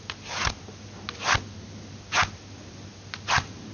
Sound effects > Objects / House appliances
COMCell Cinematis RandomFoleyVol5 Peripherals Phone Browsing
Soft, intimate phone scrolling and taps with quiet, responsive touch textures. This is one of the several freebies from my Random Foley | Vol.5 | Peripherals | Freebie pack.
taps, browsing, intimate, subtle, touchscreen, peripheral, navigation, scrolling, phone, foley